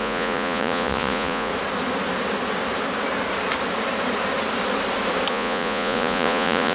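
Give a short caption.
Honeybees buzzing steadily in a dense, agitated hum over an opened hive, flying in all directions. The colony is nervous, and the beekeeper suspects it has lost its queen.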